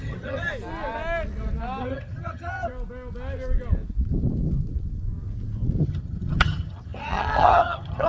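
Baseball players shouting and chanting from the field and dugout, in two stretches of wordless yelling. Between them, low wind rumble on the microphone, then a single sharp crack as the pitch reaches the plate.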